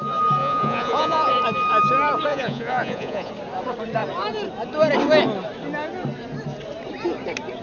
شارع الراشدين, Sudan - dhikr frag @ tomb sheikh Hamad an-Neel
Every friday dikhr at the tomb of sjeikh Hamad an-Neel in the outskirts of Omdourman. This is rec in 1987, before the orthodox took over control.
ولاية الخرطوم, السودان al-Sūdān, 18 May 1987